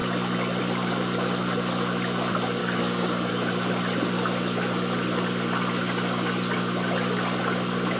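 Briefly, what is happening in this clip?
Aquarium pump running: a steady hum under the sound of moving water.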